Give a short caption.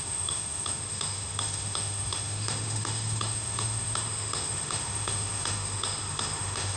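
A golf ball bouncing again and again off the steel head of an 8-pound sledgehammer.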